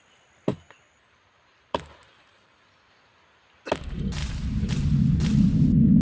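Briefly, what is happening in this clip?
Two sharp knocks in a quiet stretch.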